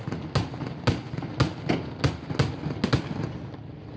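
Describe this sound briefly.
Daytime fireworks display.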